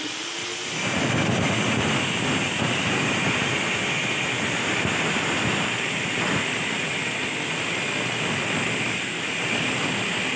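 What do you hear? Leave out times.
Angle grinder cutting a groove into a brick wall for conduit: a steady, loud grinding rush with a high whine from the spinning disc.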